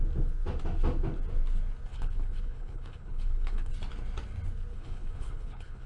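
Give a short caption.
Baseball cards being flipped through by hand: scattered faint flicks and slides of card stock against card stock, over a low steady hum.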